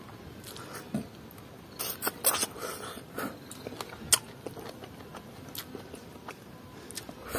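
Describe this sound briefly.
A person eating pork curry and rice by hand: chewing and wet mouth smacks, with fingers working the rice in a wooden bowl.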